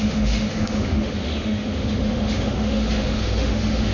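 An engine running steadily, a low even hum that holds the same pitch throughout.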